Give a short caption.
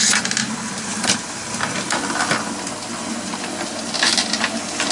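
Hornby Q6 OO gauge model steam locomotive running off a turntable: a low electric motor hum with sharp clicks as its wheels cross the rail gaps, and a couple of brief hissy rushes.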